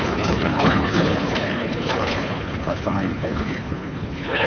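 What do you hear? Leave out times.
Sounds of an ice hockey game in a rink.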